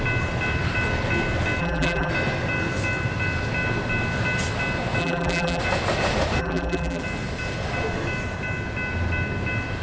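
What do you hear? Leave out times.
Train rolling steadily past at close range, with a steady high-pitched whine held over the noise of the cars, and wind on the microphone.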